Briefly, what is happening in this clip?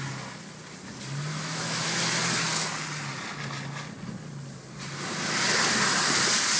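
Nissan Xterra 4.0-litre V6, heard from inside the cab, revving up and easing off again and again as it drives through mud holes.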